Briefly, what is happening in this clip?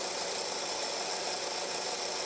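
Film projector running with a steady, unchanging mechanical hum.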